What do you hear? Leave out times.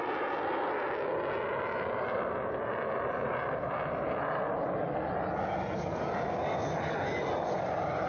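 The twin General Electric F404 turbofans of a CF-188 Hornet fighter jet run loud and steady as it passes overhead.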